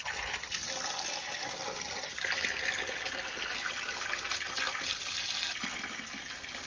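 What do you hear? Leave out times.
Running, splashing water.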